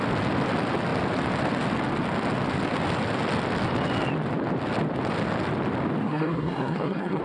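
Steady rush of wind buffeting the microphone, mixed with the rolling rumble of an engineless soapbox cart's wheels on asphalt as it coasts downhill at speed.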